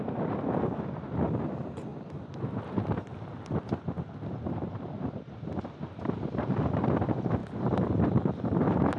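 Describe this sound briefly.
Wind buffeting the microphone, rising and falling in gusts.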